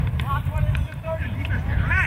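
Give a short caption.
Distant shouts and calls of flag football players across an open field, coming in short bursts a few times, over a low steady rumble.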